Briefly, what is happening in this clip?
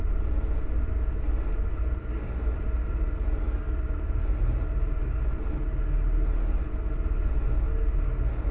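John Deere 9460RT tracked tractor's diesel engine running steadily under load, heard from inside the cab.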